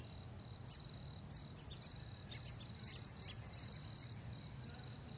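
Night chorus of crickets: a steady, pulsing trill with many quick, high chirps over it, busiest near the middle.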